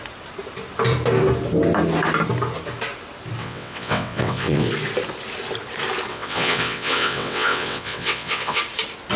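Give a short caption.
Metal engine parts knocking and clinking as a small generator engine's crankcase and parts are handled and washed in a plastic tub of water, with splashing.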